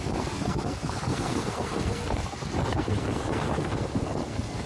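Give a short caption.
Bicycle tyres ploughing through standing floodwater, a steady rush of splashing spray, with wind noise on the microphone.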